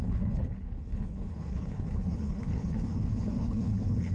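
Wind buffeting the microphone of a camera riding on a moving bicycle: a steady low rumble, with road and tyre noise beneath.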